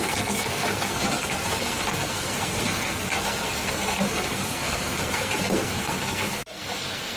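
Steady rain falling, a dense patter with many small ticks and a few louder taps. About six and a half seconds in it cuts off sharply for a moment, then comes back a little quieter.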